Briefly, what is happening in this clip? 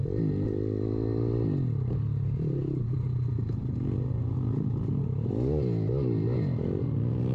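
Viar 150 SF R pitbike's single-cylinder four-stroke engine running hard on a rough dirt trail, revs rising and falling over and over as the throttle is worked, with clatter from the bike over the bumps.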